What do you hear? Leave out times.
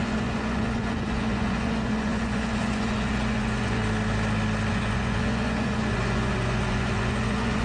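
Diesel engine of a TS80 tracked skid steer loader running steadily while the machine drives and pushes dirt with its bucket.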